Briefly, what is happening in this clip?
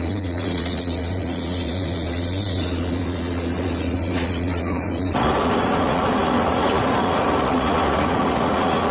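Battery factory machinery noise: a steady low hum.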